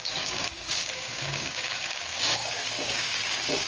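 Raw jackfruit pieces sizzling in hot mustard oil in an aluminium kadhai as they go in and are stirred, with a few short knocks of pieces and a steel spoon against the pan.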